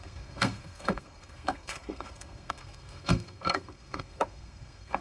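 Metal fridge slide being worked by hand at its latch and handle: a series of sharp, uneven clicks and clunks, the loudest about half a second in and about three seconds in.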